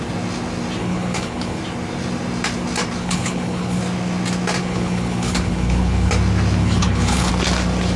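Two stacked microwave ovens, a Proctor-Silex and a GE, running with a steady hum, while grow-light bulbs burning and arcing inside them give off scattered sharp cracks and pops. A low rumble joins about five and a half seconds in.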